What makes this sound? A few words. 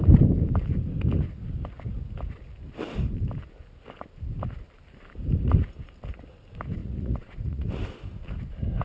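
footsteps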